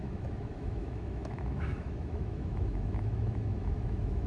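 Steady low rumble that grows slightly louder toward the end, with a brief faint higher sound about two seconds in.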